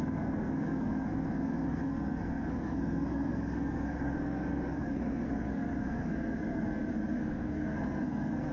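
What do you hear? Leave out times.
Yamaha MT-07's 689 cc parallel-twin engine running steadily while riding at road speed, its pitch wavering a little with small throttle changes, over a steady rush of wind noise.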